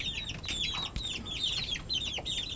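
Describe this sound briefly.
Chicks peeping rapidly and without pause, short high peeps that drop in pitch, over soft low clucking from the mother hen that comes and goes.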